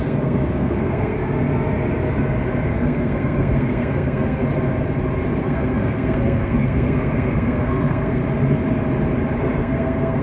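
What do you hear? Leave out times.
Cabin noise inside a Siemens Desiro Class 350 electric multiple unit running at steady speed: a continuous rumble of wheels on rail with steady humming tones over it, as heard from a passenger seat.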